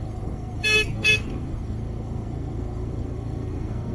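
Two short toots of a vehicle horn about a second in, over the steady low rumble of the motorcycle riding and the wind.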